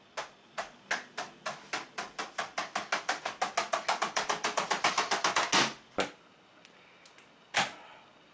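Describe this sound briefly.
A run of sharp clicks.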